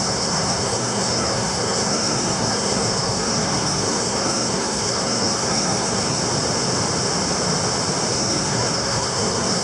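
Shallow rocky stream rushing through small whitewater rapids around boulders: a steady, unbroken rush of water.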